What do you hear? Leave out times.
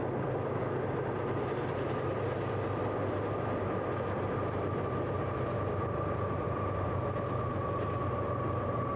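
Freight train of tank cars and boxcars rolling past at a steady pace, its wheels rumbling along the rails with a steady high-pitched tone over a low hum.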